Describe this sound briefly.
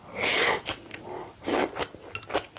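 Close-up eating of saucy stir-fried instant noodles: a steady run of wet chewing clicks and smacks, with about five louder slurps of noodles spread through.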